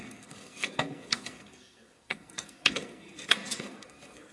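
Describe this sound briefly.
Metal clanks and rattles as a tractor cultivator's rusty bars and chain are handled and fitted into place.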